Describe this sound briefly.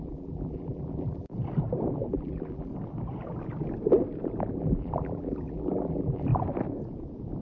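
Water bubbling and gurgling.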